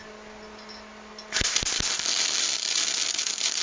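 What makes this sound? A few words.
welding arc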